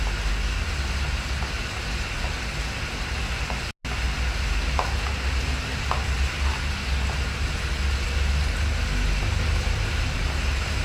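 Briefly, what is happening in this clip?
A steady hiss with a low rumble, over which a knife cutting a block of cheese on a wooden cutting board gives a few light taps.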